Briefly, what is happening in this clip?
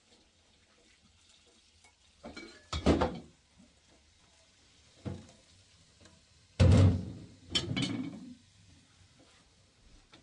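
Dishes and pots being handled.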